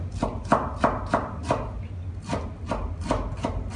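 Chef's knife chopping fresh Italian parsley on a wooden cutting board: quick, uneven strokes about three a second, with a short pause about two seconds in.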